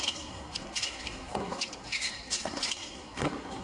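Tennis rally on a hard court: rackets striking the ball and the ball bouncing, a string of sharp pops over a hushed stadium crowd.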